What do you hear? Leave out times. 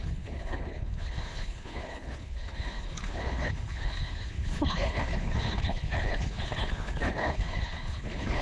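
Downhill mountain bike ridden fast down a rough track, heard from a camera on the rider: continuous rattling and knocking of the bike over ruts and roots over a steady low rumble of wind and tyres.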